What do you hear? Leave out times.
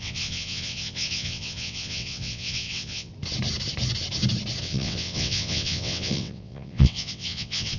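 Fast back-and-forth hand sanding of a rusty metal cover plate from an Olympus Pen EE-3 camera, a steady scratching rub broken by a few brief pauses.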